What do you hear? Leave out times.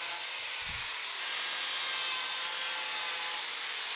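Angle grinder fitted with a Graff Speedcutter wood-cutting blade running at full speed and cutting through wooden boards: a steady high whine mixed with the rasp of the blade in the wood.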